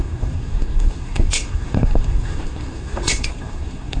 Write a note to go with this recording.
To create a garden for listening and international cooperation which appeals to all of the senses - this is the aim of Datscha-Radio. For 7 days, 24 hours, from 24th to 31st of August, we will be broadcasting directly from a typical Berlin garden patch. Rain or shine!